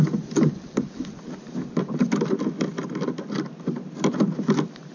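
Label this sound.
handling noise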